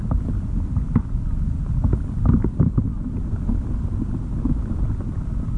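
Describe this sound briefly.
Muffled underwater sound of water moving around a submerged camera: a steady low rumble with many small knocks and clicks.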